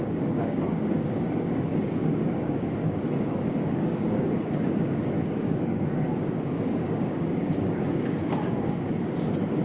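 Airbus A320 cabin noise during the approach: a steady rumble of the engines and the airflow past the fuselage, heard inside the cabin by a window over the wing, with a few faint rattles.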